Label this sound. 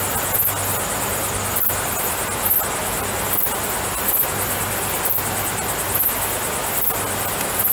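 cricket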